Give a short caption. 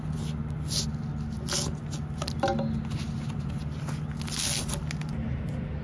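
Drawknife stripping bark from a freshly cut, sappy log: short, irregular scraping and tearing strokes as strips of bark peel cleanly away from the wood.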